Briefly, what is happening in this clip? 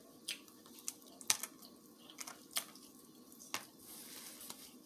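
Close-up eating sounds: chewing and mouth smacks with a plastic spoon knocking and scraping in a bowl of rice, heard as scattered sharp clicks, over a faint steady hum.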